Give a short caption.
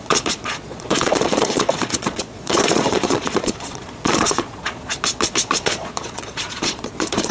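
A cat's paws batting and scratching at a sheet of paper on a wooden floor, with a thin stick drawn across the paper: repeated quick, irregular scratching and rustling strokes, often in rapid clusters.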